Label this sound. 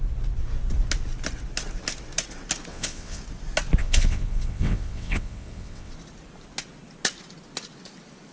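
wood chopping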